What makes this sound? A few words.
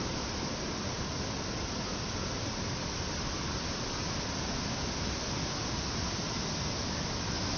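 waterfall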